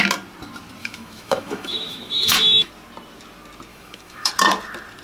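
A handful of sharp clicks and metal clinks from a steel mixer-grinder jar and its lid being handled, one of them ringing briefly about two and a half seconds in. The grinder motor itself is not running.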